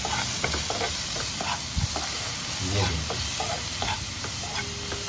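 Steel spoon stirring chopped vegetables in a non-stick frying pan, with irregular scrapes and knocks against the pan over the steady sizzle of the vegetables frying in ghee.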